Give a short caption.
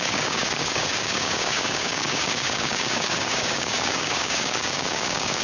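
Heavy rain falling steadily on the forest canopy, a dense, even hiss of drops.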